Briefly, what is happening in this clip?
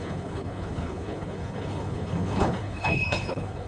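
Espresso Book Machine running: a steady low hum.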